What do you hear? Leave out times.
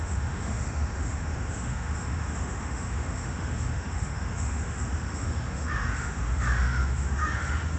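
Dawn chorus of crickets trilling steadily and high.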